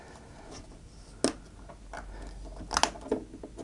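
A few light clicks and taps of a carbon-fibre plate being fitted over a touchscreen and its plastic surround, over soft handling noise. The sharpest click comes about one and a half seconds in, and two more come close together near three seconds.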